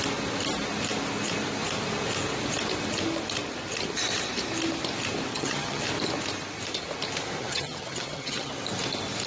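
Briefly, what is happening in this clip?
Automatic vertical bottle labeling machine running: a steady mechanical noise from its chain conveyor and drive.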